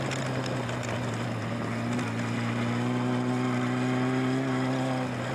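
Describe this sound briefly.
Sport motorcycle's engine running and rising and falling in pitch as the throttle is opened and closed through tight, leaned-over turns.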